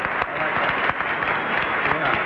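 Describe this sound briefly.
Studio audience applauding, breaking out suddenly and loudly as the piano stops, with a few voices heard through the clapping.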